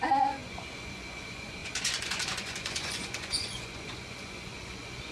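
A quick run of small clicks and rustling lasting about a second, starting a little over one and a half seconds in, over a faint steady high-pitched whine.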